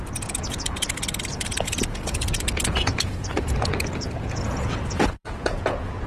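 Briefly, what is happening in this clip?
Irregular clicks, taps and knocks of plastic pipe fittings and a valve being handled and fitted by hand, over a steady low rumble.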